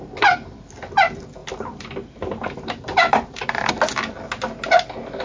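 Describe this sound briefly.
Sizzix manual die-cutting machine being hand-cranked, with the GoPress & Foil plate sandwich rolling forwards and back through the rollers under pressure. It gives an irregular string of short creaks and squeaks with clicks.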